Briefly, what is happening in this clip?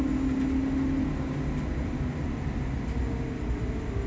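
Trolleybus electric traction motor whining while the bus drives, heard from inside the passenger cabin. The whine's pitch rises and falls with the bus's speed, over a steady rumble from the running gear.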